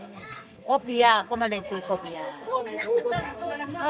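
Speech only: people talking and chattering, with one voice rising loudest about a second in.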